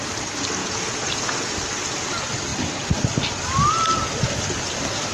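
Steady outdoor rush of wind and gentle water at a lagoon shore. A few low thumps come about three seconds in, and two short rising whistles follow near the end.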